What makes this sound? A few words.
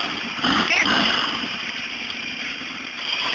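truck engine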